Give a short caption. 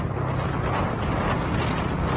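Motorcycle engine running under way.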